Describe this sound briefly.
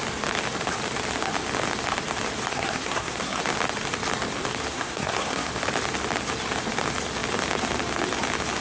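Steady rain falling, a constant hiss of many small drop hits.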